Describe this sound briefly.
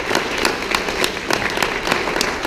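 Audience applauding.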